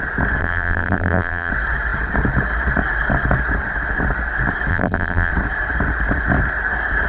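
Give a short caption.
Bicycle rattling over a rough, cracked and patched lane, with many small irregular knocks, over a steady rumble of wind on the camera microphone.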